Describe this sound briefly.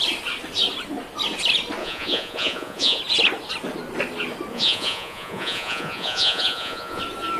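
Rural ambience of many small birds chirping busily, with a few longer farm-animal calls rising out of it, about three in all.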